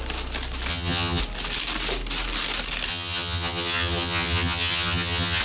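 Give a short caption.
White tissue paper crinkling and rustling as it is unfolded and lifted out of a gift box, with a few soft low thumps from the box being handled.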